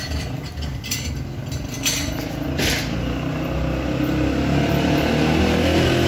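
A road vehicle approaching along the street, its rumble and hiss getting steadily louder, with a short click about three seconds in.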